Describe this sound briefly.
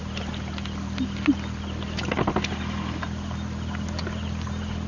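Mostly quiet with a steady low hum.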